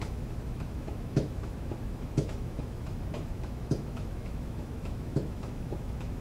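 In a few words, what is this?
clicks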